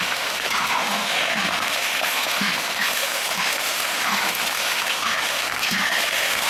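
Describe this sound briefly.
Eggs sizzling in hot oil in a large metal wok, with a metal spatula scraping and clinking against the pan.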